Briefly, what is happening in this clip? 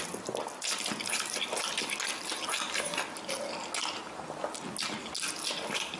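Close-up sounds of a person eating fried fish and fried rice by hand: biting and chewing.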